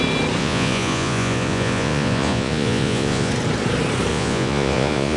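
Steady road traffic: motorbike and car engines running past in a continuous rumble.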